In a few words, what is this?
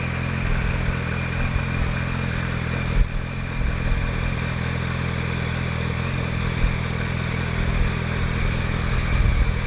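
dog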